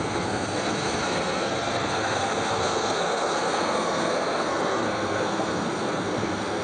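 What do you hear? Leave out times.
Steady rushing noise.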